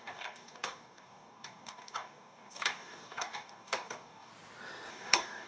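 Cable and connectors being handled and plugged in by hand: scattered light clicks and taps, irregularly spaced, with one sharper click about four and a half seconds in.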